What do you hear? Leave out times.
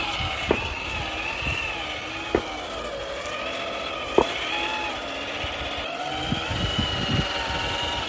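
Traxxas TRX-4 High Trail RC crawler's electric motor and geared drivetrain whining, the pitch rising and falling as the throttle is worked.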